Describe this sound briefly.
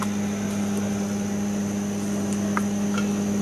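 A steady low hum throughout, with a few faint light clicks as food is laid into a pressure cooker.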